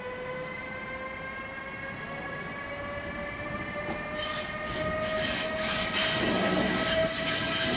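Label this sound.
train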